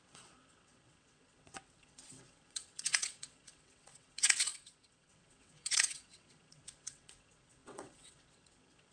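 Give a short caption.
Metal parts of a Soviet ship's clock movement being handled with fingers and small tools: irregular light clicks, taps and scrapes.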